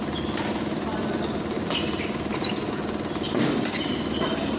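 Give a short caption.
Badminton rally.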